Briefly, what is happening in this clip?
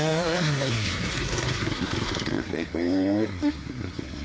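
Hercules 502 GS dirt bike's single-rotor Wankel engine being ridden hard, its pitch rising and falling over and over as the throttle is opened and closed.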